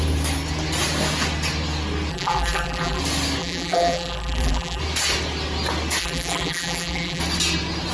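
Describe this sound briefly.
Irregular scraping and brushing strokes with scattered clicks and knocks of hands working, over a steady low hum.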